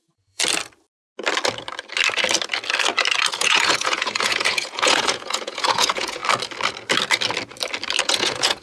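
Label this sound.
plastic toys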